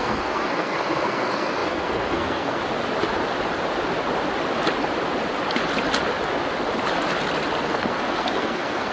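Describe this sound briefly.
Shallow stream running over a low rocky cascade: a steady rush of water. A few brief sharp ticks sound over it.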